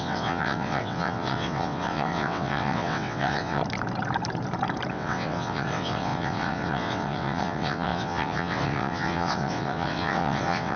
Differdange, Luxembourg - Hole in a wall
A small hole in a stone wall is spitting water. This makes a strange noise. I plugged the hole with rotten wood. Water is finding a new way inside the stone.
Hussigny-Godbrange, France, 28 March